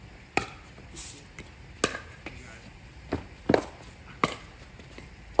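Pickleball rally: paddles hitting the hard plastic ball, a run of about seven sharp pops spaced irregularly, roughly a second apart.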